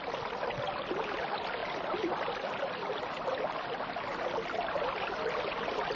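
Running water: a steady, dense rushing and splashing noise.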